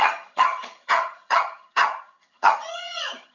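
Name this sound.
dog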